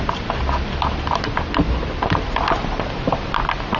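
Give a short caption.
Guinea pigs eating chopped vegetables from a bowl: irregular crisp crunching clicks that come in clusters with short pauses.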